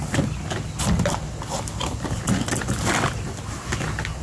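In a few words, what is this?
plastic toys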